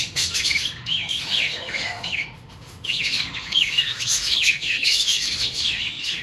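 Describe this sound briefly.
A flock of budgerigars chattering and chirping continuously in an aviary, with a few brief lulls.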